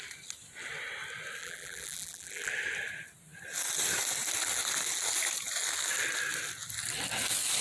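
Footsteps crunching through dry leaves, twigs and brush, a crackly rustle that starts about four seconds in.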